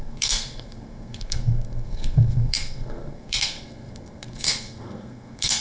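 Tactile Knife Co. Chupacabra folding knife's Super Lock clicking sharply as the blade is flicked open and closed, about six clicks. Each opening is a two-step sound, a first click from the lock and then the blade snapping open.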